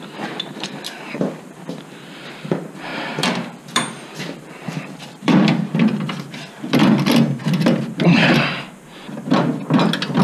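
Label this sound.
hand tools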